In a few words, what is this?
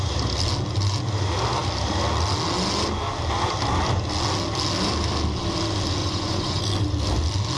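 race car engine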